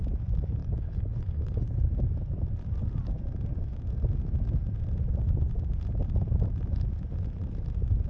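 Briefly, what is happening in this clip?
Wind buffeting the microphone of a camera on a parasail harness high above the sea: a steady, dense low rumble.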